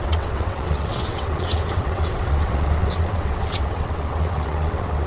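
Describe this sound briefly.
Hands digging and scratching through loose potting soil, a dry rustling with a few sharp clicks, over a steady low rumble.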